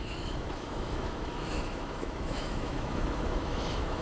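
Motorcycle being ridden along a road: steady wind rush over the bike-mounted microphone mixed with the engine running.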